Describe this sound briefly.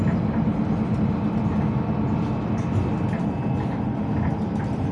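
Inside a moving articulated city bus: steady drivetrain hum and road noise.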